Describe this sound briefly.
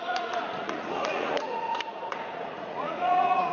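Voices calling and shouting across a large sports hall, with many short, sharp smacks and thuds scattered through from a savate bout: gloved strikes and kicks landing and feet on the foam mat.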